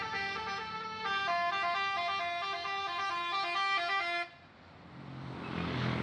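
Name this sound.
bus horn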